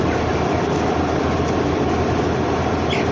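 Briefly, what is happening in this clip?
Steady din inside a broiler house: a continuous machine-like rumble, typical of the house's ventilation fans, mixed with the massed murmur of a large flock of broiler chickens, with a few faint chirps standing out now and then.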